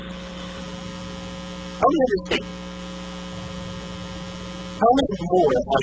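Steady low electrical mains hum, with two short snatches of a man's speech: one about two seconds in and one near the end.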